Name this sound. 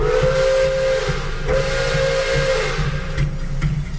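steam whistle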